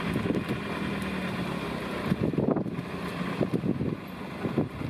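Safari vehicle's engine running steadily, with wind on the microphone and a few short knocks.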